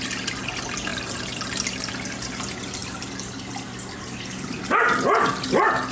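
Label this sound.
dog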